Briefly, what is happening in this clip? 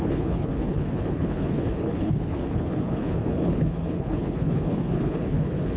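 Steady low rumble in the cabin of an Airbus A320 rolling along the runway and taxiway just after touchdown: engine and wheel noise through the fuselage, with a few faint clicks and rattles.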